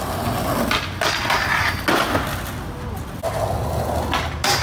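Skateboard wheels rolling on concrete, with several sharp clacks of the board's tail and deck hitting the ground, the loudest about two seconds in and a quick cluster near the end.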